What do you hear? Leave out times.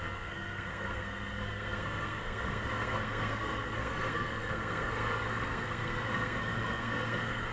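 Mondial Drift 125 motorcycle engine running under way on a rough uphill road.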